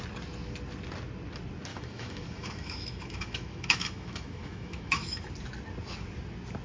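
Kittens playing with small toys on a tile floor: scattered light taps and clicks, with two sharper knocks about four and five seconds in, over a steady low hum.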